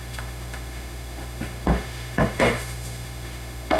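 Plastic measuring pitcher and mixing container set down on a granite countertop: four sharp knocks, one just under two seconds in, two close together half a second later, and one near the end.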